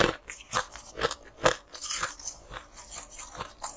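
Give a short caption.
A person biting and chewing frozen ice blocks close to the microphone.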